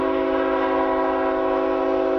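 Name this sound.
train horn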